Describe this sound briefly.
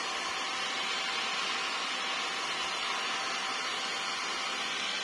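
Handheld hair dryer running steadily: an even rushing hiss of blown air with a faint steady motor hum.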